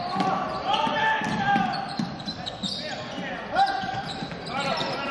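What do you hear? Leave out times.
Live floorball play in a sports hall: frequent sharp clacks of sticks on the plastic ball and on each other, sneakers squeaking and pattering on the court floor, and players shouting to one another, all echoing in the large hall.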